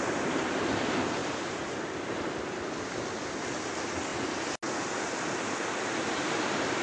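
Small surf breaking and washing on a sandy beach, a steady rushing mixed with wind on the microphone. The sound cuts out completely for an instant a little under four and a half seconds in.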